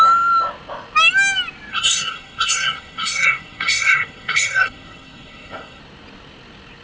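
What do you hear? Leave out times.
Peafowl calling.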